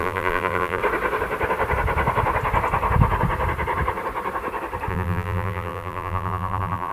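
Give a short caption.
Steam locomotive exhaust, the LMS Jubilee Class 4-6-0 No. 45596 Bahamas working a train, its rapid chuffing fading steadily as it pulls away into the distance. Wind buffets the microphone with low rumbles.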